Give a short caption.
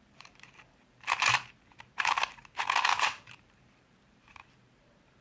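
Plastic 2x2 puzzle cube being turned fast by hand: runs of rapid plastic clicking and clacking as the layers turn. The runs are separated by short single turns and pauses with almost nothing to hear.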